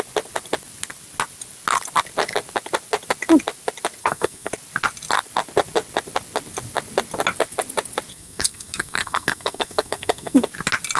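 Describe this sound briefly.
A person chewing and biting into a crunchy, chalky white food close to the microphone.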